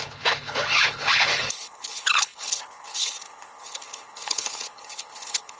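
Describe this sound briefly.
A knife cutting and scraping into styrofoam insulation in short, irregular scratchy strokes.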